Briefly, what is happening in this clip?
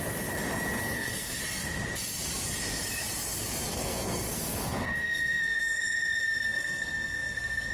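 Freight train cars (covered hoppers and tank cars) rolling past close by, a steady rumble of wheels on rail with intermittent high-pitched wheel squeal.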